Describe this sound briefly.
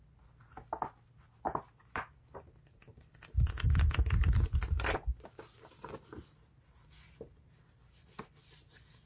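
Stiff paper label sticker sheets being handled: sheets shuffled, slid against each other and against a paper sleeve, and fanned out, with light rustles and soft taps.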